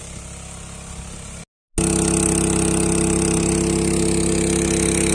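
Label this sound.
water pump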